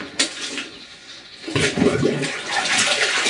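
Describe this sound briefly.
Water poured from a plastic pitcher into a plastic storage tote already part-full of water, splashing onto the surface.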